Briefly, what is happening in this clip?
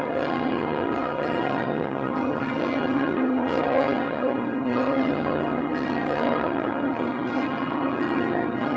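Church bells ringing continuously, struck in quick succession so that their tones ring on into one another without a break.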